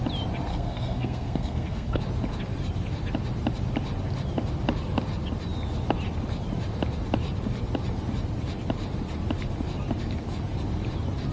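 Light, irregular clicking and ticking, a few ticks a second, over a low steady hum, as a baitcasting reel is cranked to bring a topwater frog back. A few short, high, falling chirps come near the start.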